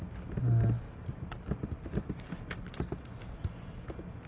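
Typing on a computer keyboard: a quick, irregular run of key clicks. A short hummed voice sound comes about a second in.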